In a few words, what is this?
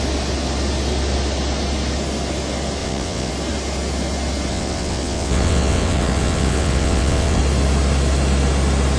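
engine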